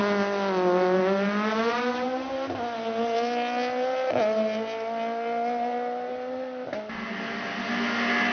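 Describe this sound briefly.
Citroën Saxo race car's engine revving hard uphill. Its pitch climbs and drops back sharply again and again as it changes gear and brakes for the bends.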